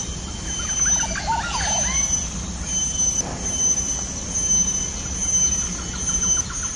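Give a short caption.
Forest ambience: insects buzzing steadily at a high pitch, with birds calling and trilling at intervals.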